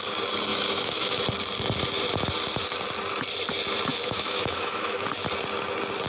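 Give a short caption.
Electric arc welding on a steel flange and truck axle shaft: the arc crackles and spits with many irregular sharp pops over a steady hiss.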